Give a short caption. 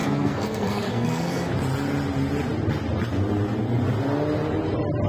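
A stunt vehicle's engine revving hard, its pitch climbing in several surges.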